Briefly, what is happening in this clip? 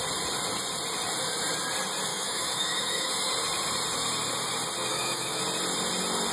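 Air Tractor AT-502's Pratt & Whitney PT6A turboprop idling on the ground, a steady whine and hiss.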